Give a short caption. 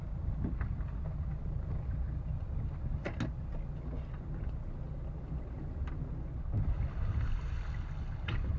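A steady low rumble.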